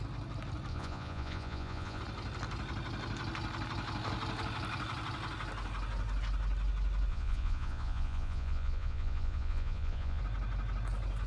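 A 2008 Ford F-450's 6.4-litre Power Stroke V8 turbo-diesel idling steadily with a diesel clatter. About halfway through, the low rumble gets louder as it is heard from inside the cab.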